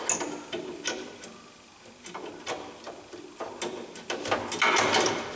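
Plastic clicks and knocks of a replacement filter cartridge being seated onto its hinge inside a VESDA-E smoke detector, with a few louder knocks near the end.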